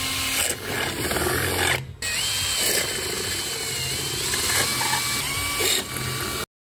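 Handheld electric drill boring small holes through a dried coconut shell, its motor whine shifting in pitch as the bit cuts. The sound breaks off briefly a little before the middle and stops suddenly near the end.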